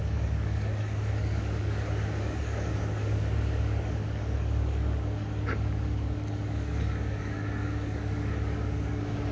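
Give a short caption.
A boat engine running steadily nearby, a low rumble with a constant hum.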